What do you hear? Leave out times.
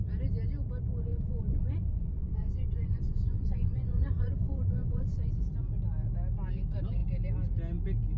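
Steady low road and engine rumble inside the cabin of a moving car, with quiet talking over it.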